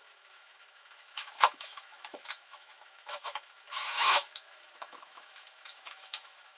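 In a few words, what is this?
power drill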